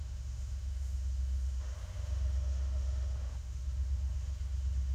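Steady low rumble of Norfolk Southern train 191's diesel locomotives as the train approaches. About one and a half seconds in, a single steady tone sounds for a little under two seconds.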